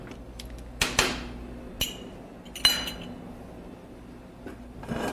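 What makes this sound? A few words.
pots and pans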